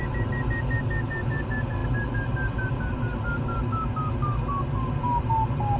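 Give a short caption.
Glider's audio variometer tone sliding slowly up to a high pitch.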